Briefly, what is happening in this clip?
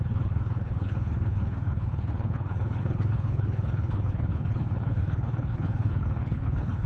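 Single-cylinder diesel engine of a Kubota RT-120 Plus two-wheel tractor running steadily while it tows a loaded trailer.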